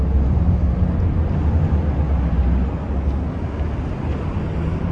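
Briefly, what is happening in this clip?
Steady low rumble of a passing vehicle, with a hiss above it.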